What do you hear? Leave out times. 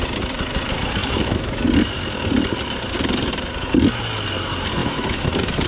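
Husqvarna TE 250i two-stroke enduro motorcycle engine running at low revs while the bike is ridden along a dirt trail.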